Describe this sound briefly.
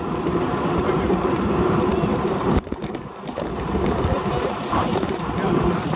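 Rushing wind on the microphone of a handlebar-mounted camera, mixed with the road bike's tyre noise on asphalt while riding at speed in a racing pack.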